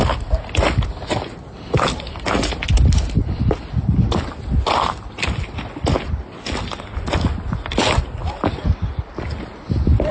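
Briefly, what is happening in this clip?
Footsteps of a walker going down a rough path of stone slabs and loose gravel, each step a short scuff or crunch, at an uneven pace.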